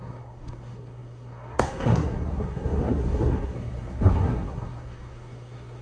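Passenger doors of a JR 211 series 3000 electric train car opening at a station stop: a sharp thud about one and a half seconds in, a rush of noise as the doors slide, and a second thump a couple of seconds later. A steady low electrical hum from the car runs underneath.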